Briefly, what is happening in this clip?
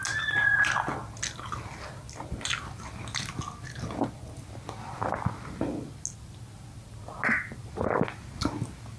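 Close-miked chewing and crunching of crisp raw lettuce leaves and fresh herbs in a wrap.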